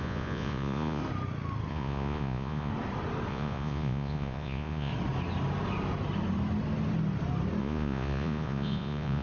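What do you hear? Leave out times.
Busy street traffic.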